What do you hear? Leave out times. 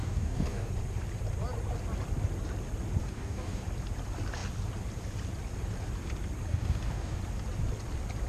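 Wind buffeting the microphone: an uneven low rumble, with a few faint clicks over it.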